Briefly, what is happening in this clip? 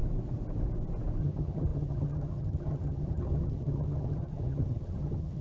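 Steady low rumble inside the cabin of a Škoda Superb II 3.6 VR6 on the move: engine and tyres on packed snow.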